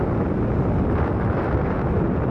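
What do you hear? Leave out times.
Steady wind rush buffeting the microphone over the road noise of a vehicle driving at highway speed.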